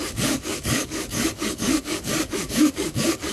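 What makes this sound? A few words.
hand saw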